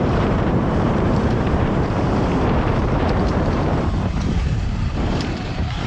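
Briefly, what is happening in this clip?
Heavy wind buffeting on the microphone of an electric dirt bike riding along a dirt and gravel trail, a loud steady rumble with the tyres running over loose gravel.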